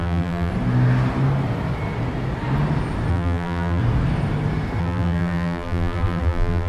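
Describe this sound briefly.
Steady city road traffic: engines and tyres running without a break.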